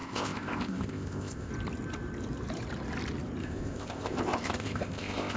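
Small fishing boat on the water at night: a steady low rumble and hiss, with scattered light clicks and knocks.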